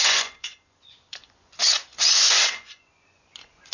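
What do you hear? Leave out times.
A power driver spins a socket down onto the aluminium cylinder head nuts of a small two-stroke engine in a string of short, loud bursts.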